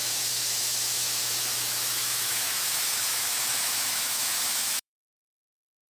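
Loud, steady hiss like escaping steam, over a low steady hum; it cuts off abruptly about four and a half seconds in.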